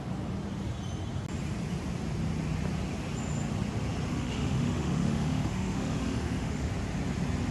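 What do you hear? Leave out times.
Heavy city traffic of cars, buses and trucks running past, a steady rumble of engines and tyres.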